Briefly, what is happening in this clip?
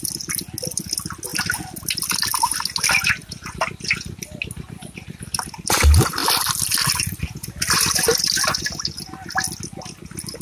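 Water dripping and trickling from a freshly netted fish held over a pot of water, with small splashes and wet handling noises throughout.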